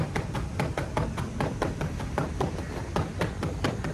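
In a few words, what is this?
battle ropes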